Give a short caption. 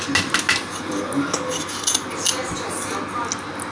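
Frozen dishcloth being chewed: irregular crisp crunches and crackles of the stiff, icy cloth.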